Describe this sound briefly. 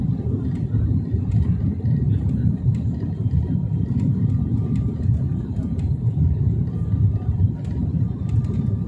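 Steady low cabin rumble of a turboprop airliner on final approach, with engine and airflow noise heard from inside the passenger cabin.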